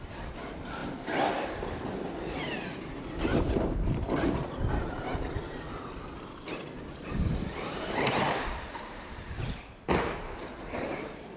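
Traxxas X-Maxx electric RC monster truck being driven hard: its motor whine slides up and down in pitch over the noise of the running truck, with several heavy thumps. The hardest is a sharp bang about ten seconds in, typical of the truck landing from a jump.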